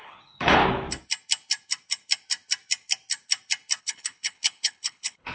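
A door slams shut about half a second in. Then comes a fast, even ticking, about six ticks a second, for some four seconds, cut off by a short whoosh near the end.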